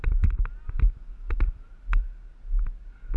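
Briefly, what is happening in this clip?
Footsteps jolting a body-worn GoPro as the wearer jogs on grass.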